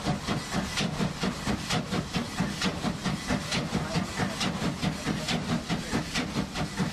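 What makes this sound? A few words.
steam locomotive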